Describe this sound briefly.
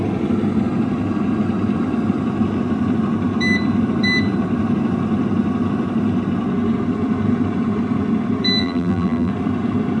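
Cosori air fryer running with a steady whir.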